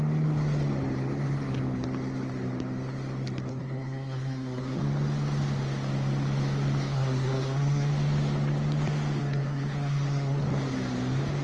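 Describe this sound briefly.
Jet ski engine running at speed with a steady drone.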